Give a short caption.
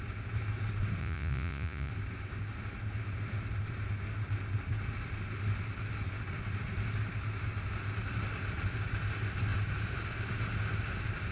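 Motorcycle engine running at steady road speed, heard from the bike itself.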